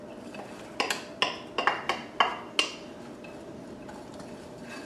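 Wooden spoon knocking against a bowl as chopped onion is tapped out into a slow cooker: a quick run of about seven sharp taps over two seconds, each with a short ring.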